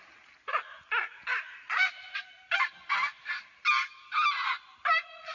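Wild Asian elephant calling loudly in a rapid run of short, honking trumpet blasts, nearly three a second, after about a second of water splashing around it.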